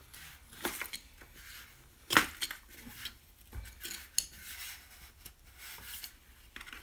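Hands digging a freshly cast metal figure out of a bucket of powdery mould material: scraping and crunching with irregular light metallic clinks, the sharpest knock about two and a half seconds in.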